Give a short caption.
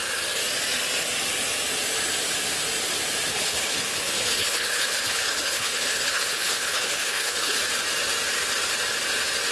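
Homemade turbojet made from a car turbocharger, running steadily: a loud, even rushing noise with a high steady whine.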